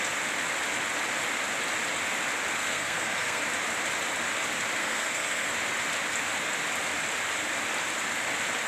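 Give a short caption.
Heavy tropical rain pouring steadily onto the ground, with water running off a roof edge.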